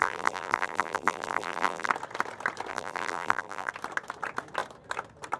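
A small crowd clapping, the separate hand claps distinct, thinning out and dying away about five seconds in.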